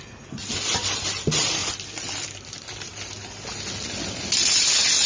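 Plastic bag of chana dal (split chickpeas) crinkling as it is handled, then, about four seconds in, the dried grains pouring from the bag into a stainless steel bowl in a sudden loud, steady rush.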